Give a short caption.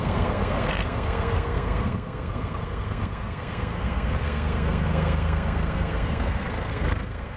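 Tractor engines running as a line of vintage and modern tractors drives slowly past one after another.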